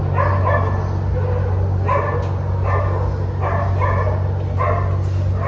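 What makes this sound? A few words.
dog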